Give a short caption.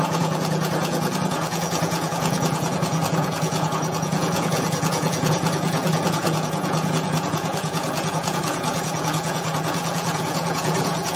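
Usha Janome Memory Craft 450E computerised embroidery machine running steadily.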